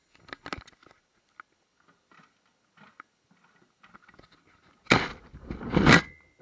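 Plastic handling noise from a paper shredder and the camera inside its basket: scattered light clicks and knocks, then about four and a half seconds in two loud bursts of plastic rattling and scraping as the shredder's cutting head is set down over the basket, ending in a brief high tone.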